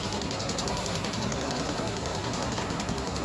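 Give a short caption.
A boat's engine running steadily: an even low drone with a constant hum, unchanging throughout.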